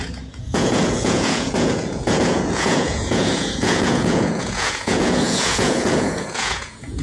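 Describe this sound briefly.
Fireworks going off in quick succession: a dense run of loud bangs and crackling.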